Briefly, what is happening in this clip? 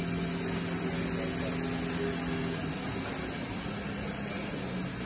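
SBB RABe 502 double-deck electric train standing at the platform, its electrical equipment humming with several steady low tones.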